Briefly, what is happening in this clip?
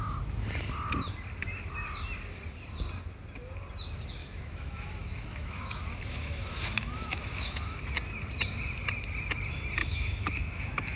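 A puppy tearing and chewing at a dead chicken's carcass and feathers: scattered sharp clicks and crunches.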